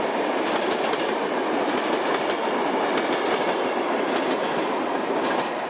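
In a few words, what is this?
passing train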